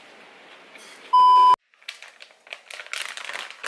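A loud, steady, single-pitch beep lasting about half a second, a bleep-style edit sound, followed by the crinkling of a plastic snack pouch being handled.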